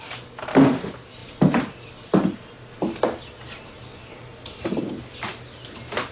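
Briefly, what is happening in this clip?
Small movement sounds in a quiet room: scattered light taps, knocks and rustles of someone moving about and handling things.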